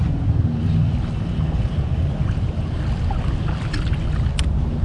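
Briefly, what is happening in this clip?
Steady low rumble of a kayak out on the water, with wind on the microphone and faint wavering hum, broken by three short sharp clicks.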